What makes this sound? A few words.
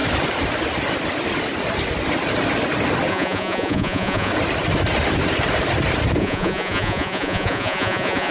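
wind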